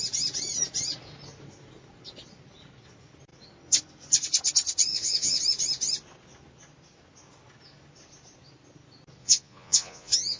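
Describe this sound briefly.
Caged female sunbird (sogon) calling.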